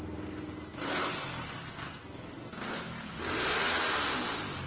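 Motorcycle engine running and being revved, its pitch climbing and dropping back, with the biggest rev about three and a half seconds in.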